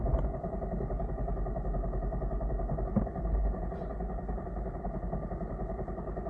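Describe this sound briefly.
Motorcycle engine idling steadily, with a few brief knocks.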